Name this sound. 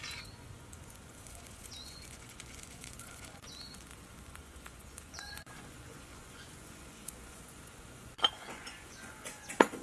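ladle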